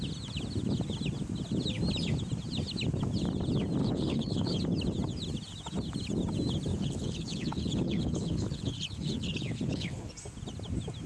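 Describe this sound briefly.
A brood of young chicks, mostly Transylvanian Naked Necks, peeping constantly in many short, high chirps as they forage with their mother hen.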